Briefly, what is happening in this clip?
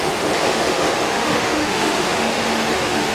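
Steady rushing noise of an LCAC hovercraft running over the sea: its shrouded fans, air cushion and spray.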